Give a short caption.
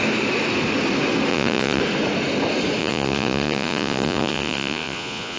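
Polregio electric multiple unit passing close on the adjacent track: a loud rumble of wheels on rails with a few steady tones.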